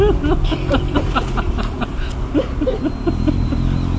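A person laughing in short repeated bursts for the first two and a half seconds or so, over a steady low rumble.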